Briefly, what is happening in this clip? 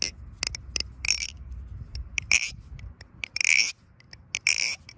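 Purple Vortex balisong being flipped: a string of irregular, sharp metallic clacks as the handles and blade swing and strike, some ringing out. It is still flipping with one screw snapped off inside it.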